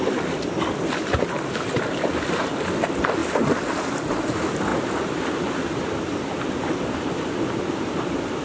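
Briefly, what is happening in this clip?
Shallow rocky stream flowing steadily.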